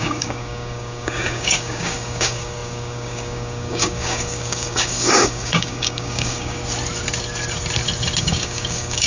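Light clicks and clinks of small metal carburetor parts, screws and hand tools being handled on a workbench as the top of a Carter YFA carburetor is screwed down, with one louder rattle about five seconds in. A low steady hum runs underneath.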